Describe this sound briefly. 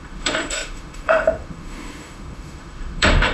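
Steel tooling being handled at a metal lathe's quick-change tool post: a few sharp metal-on-metal clinks and clanks with a short ring.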